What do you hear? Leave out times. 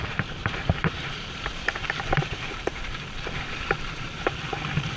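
Mountain bike riding fast down a dry dirt trail: tyres rolling over loose dirt and gravel, with the bike rattling over bumps in many quick sharp clicks.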